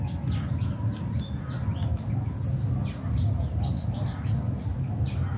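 Small birds chirping in the trees, many short, quick, falling chirps in a scattered chorus over a steady low rumble.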